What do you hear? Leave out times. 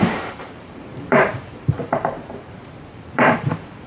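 Unboxing a small cardboard gift box by hand: scraping and rustling as the box is turned and slid open.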